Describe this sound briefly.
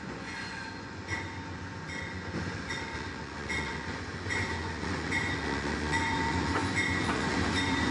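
A GE P42DC diesel locomotive approaching and rolling past.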